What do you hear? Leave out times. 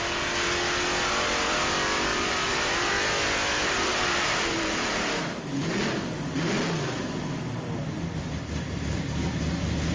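Small-block Chevrolet 383 stroker V8 with a tunnel ram intake and dual carburetors running on an engine dyno. It is revved briefly a few times.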